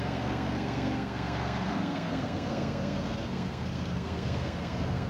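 An engine running steadily at low speed, its tone changing slightly about two and a half seconds in.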